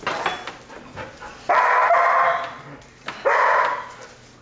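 A dog barking twice, about a second and a half apart.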